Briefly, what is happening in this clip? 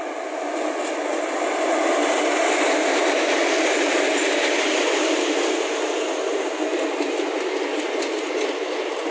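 Indian Railways electric locomotive hauling an express passenger train past at speed.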